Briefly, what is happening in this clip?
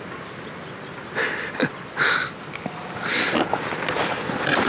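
Brush and leaves rustling with a few sharp twig snaps as someone moves through the undergrowth.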